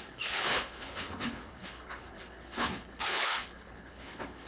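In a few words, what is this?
cloth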